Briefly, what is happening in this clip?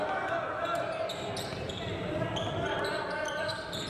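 Basketball game sounds in a gym.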